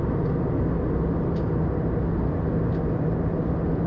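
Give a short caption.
Steady cabin noise inside an Airbus A320 airliner in flight: a constant low rush of airflow and engine noise.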